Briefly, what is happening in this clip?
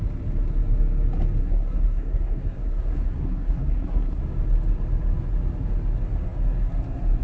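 Engine and road noise heard from inside a moving road vehicle: a steady low rumble.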